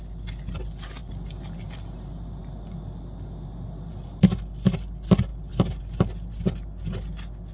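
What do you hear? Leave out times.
Kitchen knife slicing through a gimbap roll and knocking on a plastic cutting board. There is a sharp tap with each cut.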